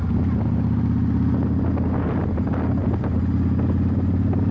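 Yamaha Virago 1100's V-twin engine running steadily at cruise, heard from the rider's seat while the bike is ridden down the road.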